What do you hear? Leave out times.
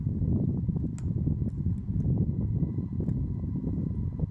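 Wind buffeting the microphone.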